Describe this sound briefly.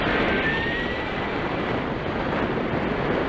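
Airflow rushing over the microphone of a camera riding on a 1/8-scale Nemere glider in flight.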